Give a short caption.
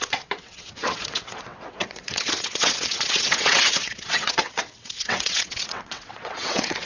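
Crinkling of foil trading-card packs and plastic box wrap as the boxes are unwrapped and the packs handled and stacked.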